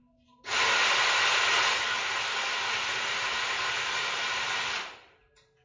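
Personal-size countertop blender running in two bursts: the motor stops just after the start, starts again about half a second in, runs for about four and a half seconds, then cuts off. It is blending pumpkin for soup.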